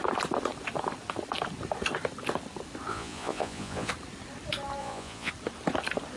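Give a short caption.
A person chewing a sour Starburst gummy candy with the mouth partly open, making many small smacking clicks.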